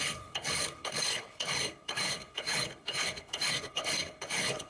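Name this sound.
metal file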